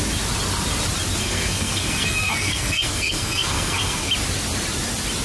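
A small bird calling in a run of short high chirps, about three a second, starting with a brief warble about two seconds in and returning with two more chirps near the end, over a low steady background rumble.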